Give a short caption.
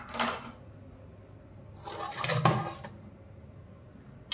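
Plastic parts inside a Hindware concealed flush cistern knocking, scraping and clattering as they are handled by hand through the flush-plate opening. The noises come as a string of separate knocks.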